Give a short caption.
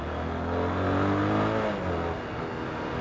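Motorcycle engine accelerating through the gears, its pitch rising and dropping back at each shift.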